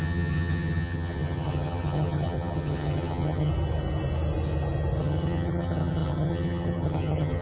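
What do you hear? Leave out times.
Jet airliner cabin noise in flight: a steady low rumble with a whining engine tone on top.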